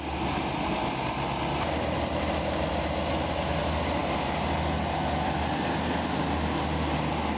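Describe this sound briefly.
Diesel engines of farm tractors running hard while towing a loaded semi-trailer truck out of mud, a steady engine drone broken by several brief cuts.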